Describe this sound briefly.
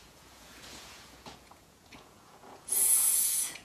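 A woman's drawn-out "sss".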